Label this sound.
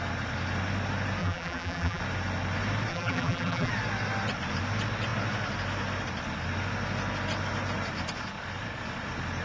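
diesel engine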